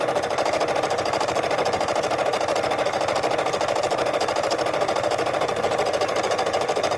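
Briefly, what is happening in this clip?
Brother SE600 embroidery machine stitching continuously at a steady pace, its embroidery unit moving the hoop under the needle.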